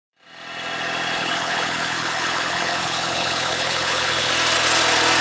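An engine running steadily, coming in about half a second in and growing a little louder toward the end.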